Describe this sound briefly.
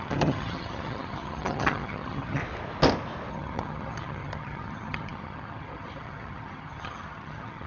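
BMX bike riding a skatepark.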